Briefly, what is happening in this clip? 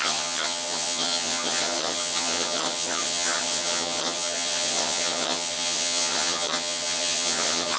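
Rice vermicelli stir-frying in a wok over a gas burner.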